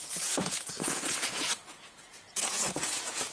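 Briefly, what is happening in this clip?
A razor blade cutting open a cardboard box.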